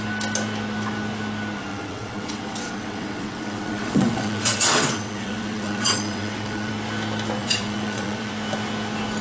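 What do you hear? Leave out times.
Hand wrench ticking and clinking against the carburetor's metal fittings as nuts are loosened: many sharp clicks.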